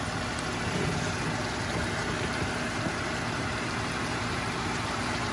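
Seasoned chuck roast searing in hot oil in a pot, the oil sizzling steadily, over a steady low hum from the range hood vent fan. A couple of light clicks come near the end.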